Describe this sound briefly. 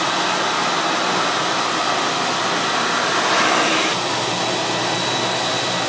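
Kärcher spray-extraction carpet cleaner.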